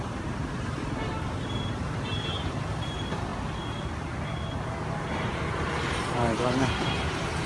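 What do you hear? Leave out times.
Outdoor background of steady low road-traffic rumble.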